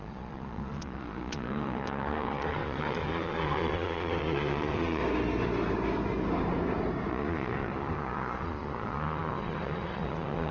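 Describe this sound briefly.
P-38 Lightning's twin Allison V-1710 V-12 engines in low fly-bys.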